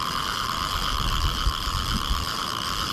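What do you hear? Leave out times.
A steady mechanical whine that comes in suddenly and holds an even pitch.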